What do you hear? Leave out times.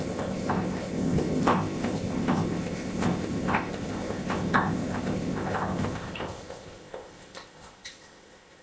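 Hoover Dynamic Next DXA 48W3 washing machine turning its drum during the wash: a steady motor hum, with the laundry tumbling and clicking against the drum.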